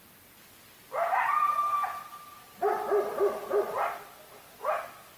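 A Great Pyrenees and a coyote barking: a rising call held on one pitch for about a second, then a run of four quick barks, then two short rising yips near the end.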